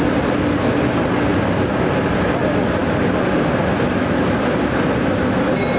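Overhead crane running while it lifts a suspended armoured personnel carrier: a steady, even mechanical rumble with a low hum through it. Near the end a quick run of high ticks starts.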